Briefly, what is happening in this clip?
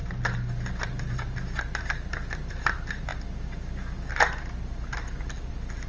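Tarot cards being handled on a table: a run of light, irregular clicks and taps as the cards are moved and laid down.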